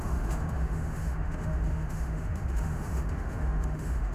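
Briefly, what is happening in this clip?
Steady low rumble of a car cruising at about 60 mph, engine and tyre road noise heard from inside the cabin.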